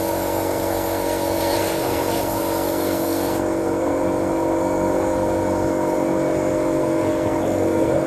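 Motor-driven pump humming steadily while a hose nozzle sprays oil with a hiss over an engine block's crankshaft, washing it clean.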